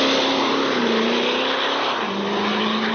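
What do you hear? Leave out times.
Diesel drag race car accelerating hard down the track at full throttle.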